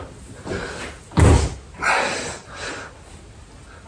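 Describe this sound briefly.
Bodyweight burpee with push-ups on a hard stone floor: a few soft knocks and breaths.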